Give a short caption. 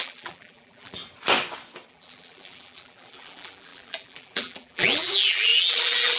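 A few light knocks.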